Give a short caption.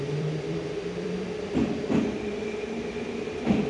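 81-725.1 'Baltiets' metro car pulling away from a station, heard from inside the car. A steady hum runs throughout.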